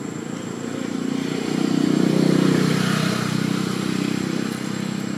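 Motor vehicle passing at a distance: a low engine sound swells to its loudest about halfway through, then fades away.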